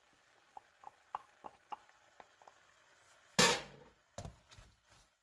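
Wooden spatula tapping and scraping against a frying pan while stirring noodles and sauce: a run of light taps, then one loud knock just before three and a half seconds in, followed by a few more knocks.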